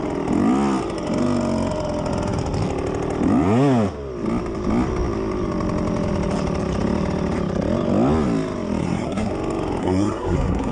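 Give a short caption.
Dirt bike engine running under way, its revs sweeping sharply up and down several times, with steadier stretches between the blips.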